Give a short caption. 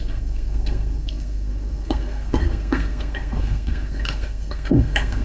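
Metal spoon clinking and scraping against a ceramic plate while scooping porridge: scattered light taps.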